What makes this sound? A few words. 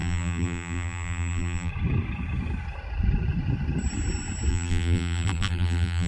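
hydraulic pump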